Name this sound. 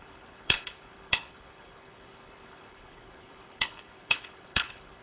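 hand clicks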